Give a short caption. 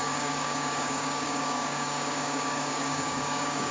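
Vacuum pump running steadily, a constant hum with several fixed whining tones, holding vacuum on the bagged layup while resin is drawn in during vacuum infusion.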